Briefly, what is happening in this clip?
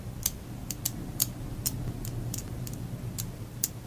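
Small neodymium magnet balls clicking as they snap together, pressed by hand onto a magnetic-ball sheet.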